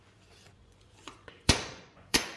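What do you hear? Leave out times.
Angle grinder spinning up and cutting through steel threaded rod held in a vise, its motor note dropping under load.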